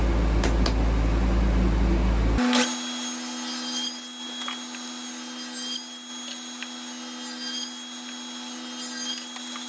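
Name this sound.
table saw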